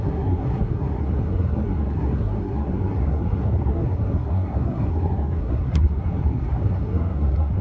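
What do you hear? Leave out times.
Steady road noise inside a car cruising at speed on a dual carriageway: a low, even drone of tyres and engine heard through the cabin.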